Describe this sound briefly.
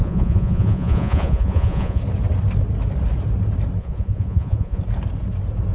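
Car driving heard from inside the cabin: a steady low rumble of tyres and road noise as it runs onto a gravel road, with scattered light ticks.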